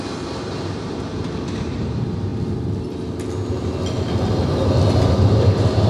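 Percussion ensemble: the ring of a big hit dies away, then a low rumbling roll swells louder over the last few seconds, with a few scattered ringing mallet notes.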